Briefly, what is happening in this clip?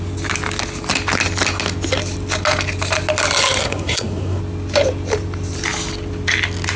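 A run of small clicks and knocks as plastic supplement bottles are handled on a hard tabletop.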